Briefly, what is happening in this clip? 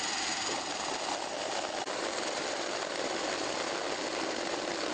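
Milling machine end mill cutting a slot into a small metal block.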